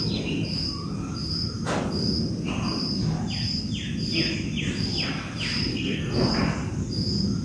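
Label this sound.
cricket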